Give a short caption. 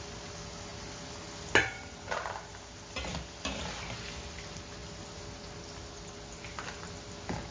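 Potatoes and peas deep-frying in hot oil in a kadhai, a steady sizzle.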